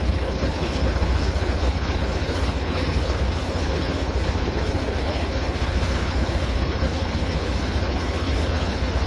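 Amtrak train's diesel locomotive idling while the train stands at the station: a steady low rumble with a faint hum.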